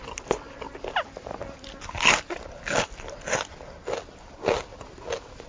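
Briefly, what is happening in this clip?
A person chewing crunchy food close to a clip-on microphone.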